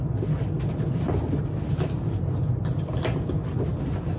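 Purses and bags being handled while packing a suitcase: a few light knocks and rustles, the sharpest about a second in, over a steady low hum.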